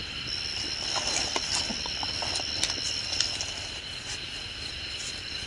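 Night insect chorus: a steady, high-pitched trilling in several pitches at once, with a few faint clicks and rustles between about a half and three and a half seconds in.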